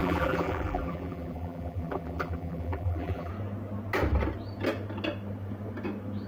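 Stand mixer's motor running with its balloon whisk beating an egg-and-sugar mixture, then switched off about half a second in and winding down. After it come a few sharp clicks and knocks, the loudest about halfway through.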